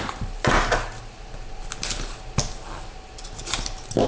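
Hands handling a cardboard trading-card box on a desk: a sharp knock about a second in, a few small clicks and taps, and a duller knock near the end.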